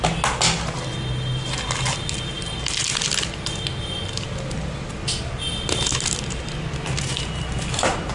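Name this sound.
plastic bag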